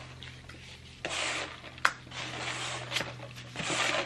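Handling of styrofoam takeout containers and plastic utensils at a table: short patches of rubbing and scraping, with a couple of sharp clicks.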